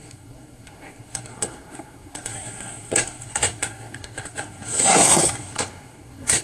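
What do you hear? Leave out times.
Scattered light clicks and knocks of hands handling a small plastic sewing machine, turning it and working at its parts.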